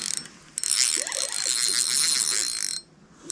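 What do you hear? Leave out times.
Fishing reel clicking quickly in several runs.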